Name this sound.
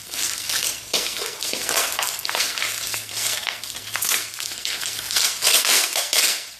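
packing tape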